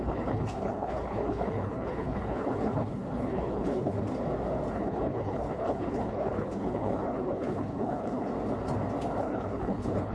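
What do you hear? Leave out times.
Electric multiple-unit passenger train running at speed, heard from inside the carriage: a steady rumble of wheels on rail with the clickety-clack of the wheels passing over rail joints.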